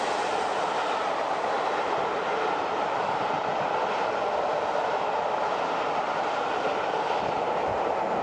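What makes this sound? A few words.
steam train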